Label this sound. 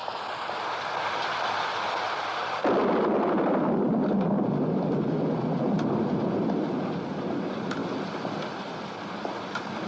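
thunderstorm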